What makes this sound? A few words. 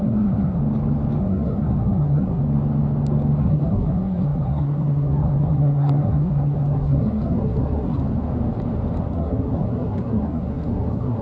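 engine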